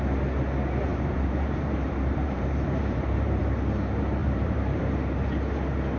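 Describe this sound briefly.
Steady low rumble of a large indoor arena's background noise, unchanging throughout, with indistinct voices in it.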